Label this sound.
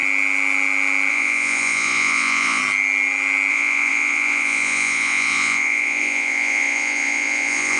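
rotary tool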